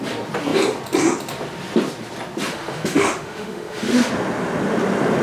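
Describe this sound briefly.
Indistinct voices over steady background noise, starting right after an abrupt cut.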